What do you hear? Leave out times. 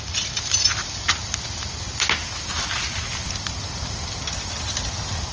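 Hand-forged iron campfire cooking rods clinking and knocking against each other as they are handled and fitted together, in scattered sharp metallic clicks.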